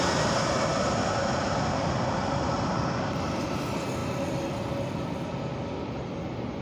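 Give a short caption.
Airbus A320 jet engines passing low overhead on landing approach.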